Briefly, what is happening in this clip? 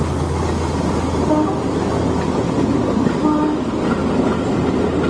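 Model diesel locomotive's DCC sound decoder playing diesel engine sound.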